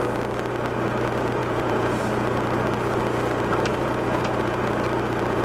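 A car engine idling steadily, heard from inside the cabin while the car stands still in traffic, with a low, even hum. Two faint clicks come a little past halfway.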